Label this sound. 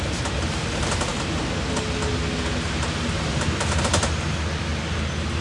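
bus engine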